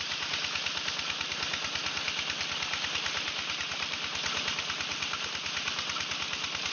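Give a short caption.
Tubewell running: water gushing from its outlet pipe into a concrete tank and splashing around a bather, over a rapid, even pulsing throb from the pump.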